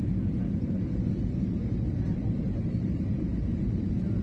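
Steady low rumble of an Airbus airliner's engines and the airflow past the fuselage, heard inside the passenger cabin on approach to landing.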